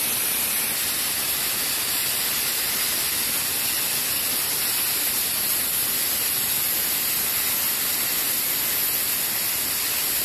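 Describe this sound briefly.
Sandblasting nozzle blasting grit with compressed air against a rusty excavator hydraulic cylinder to strip it for repainting: a steady, loud hiss.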